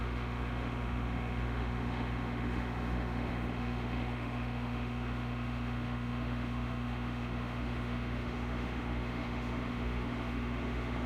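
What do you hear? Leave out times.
Steady low hum of running aquarium equipment, with a light even watery hiss over it.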